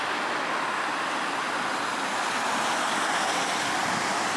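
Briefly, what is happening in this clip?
An ambulance siren sounding in steady held tones.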